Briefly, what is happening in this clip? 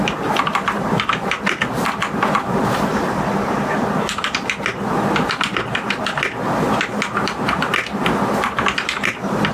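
Typing on an RK71 mechanical keyboard: a fast, uneven, continuous stream of key clacks.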